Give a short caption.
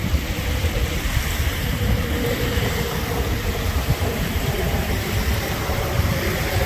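Wind rumbling on the microphone and small bay waves lapping at the shoreline.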